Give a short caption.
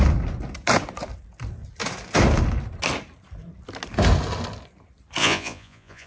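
A spade scraping into a pile of soil and gravel and throwing it onto a metal sheet laid over a tandoor pit, sealing the pit.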